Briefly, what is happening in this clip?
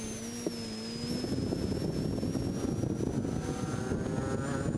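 Inside the cabin of a 2006 Mini Cooper S JCW race car, its supercharged four-cylinder engine rises and falls in pitch through the corners.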